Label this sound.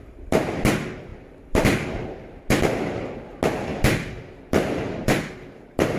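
firework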